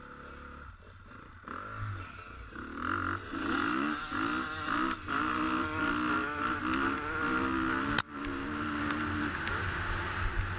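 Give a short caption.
Dirt bike engine revving and accelerating in bursts, its pitch climbing and dropping through the gears.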